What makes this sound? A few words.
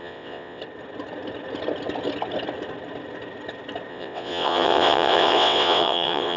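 model locomotive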